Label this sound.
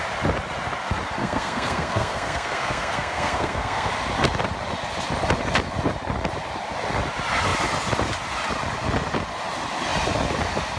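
freight train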